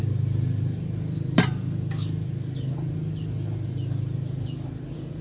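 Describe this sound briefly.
Metal fork scraping and clinking against a ceramic plate while scooping rice.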